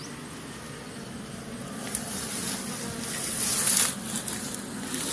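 A clump of honeybees buzzing in a steady low hum, with rustling, scraping noises joining about one and a half seconds in, loudest near the middle.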